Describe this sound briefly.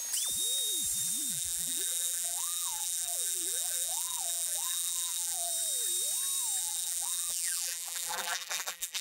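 Electric wood router running and cutting hardwood, a steady high-pitched whine that changes character several times as one cut gives way to another.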